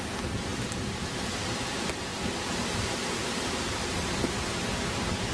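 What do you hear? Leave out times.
Hurricane wind and heavy rain: a loud, steady rush of noise with no breaks.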